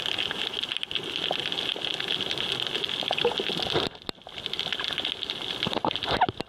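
Dense crackling of many tiny clicks heard underwater over a coral reef, the reef noise of snapping shrimp. It dips briefly about four seconds in, then carries on.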